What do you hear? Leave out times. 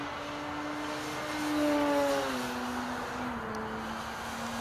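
Electric motor and propeller of an E-flite Beast 60E RC biplane in flight.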